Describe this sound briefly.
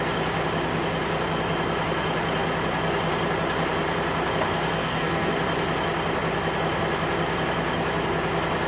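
Heavy diesel semi-truck engine idling steadily.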